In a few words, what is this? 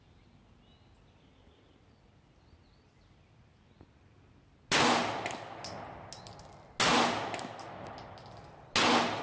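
pistol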